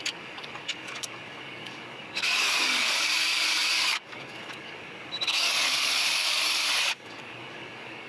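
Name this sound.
drill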